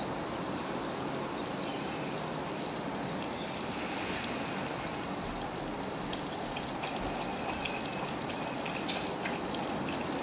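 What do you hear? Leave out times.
Short chirping bird calls, a few in a row, over a steady outdoor hiss.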